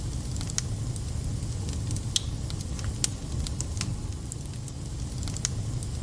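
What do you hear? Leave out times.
Wood fire burning in a fireplace: a steady low rumble with frequent sharp crackles and spits.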